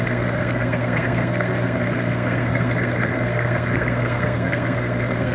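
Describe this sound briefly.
Steady running water of a reef aquarium's circulation, a constant trickling rush over a low, even hum of its pumps.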